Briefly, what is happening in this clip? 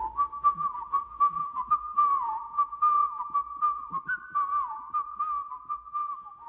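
A whistled tune, one line of notes held around the same pitch with quick bends and flourishes between them, starting suddenly just after the opening.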